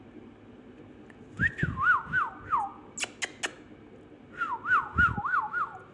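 A warbling whistle in two bursts, each wavering up and down about three times a second, with three sharp clicks between them.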